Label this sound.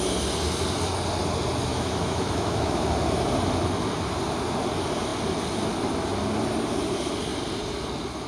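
engine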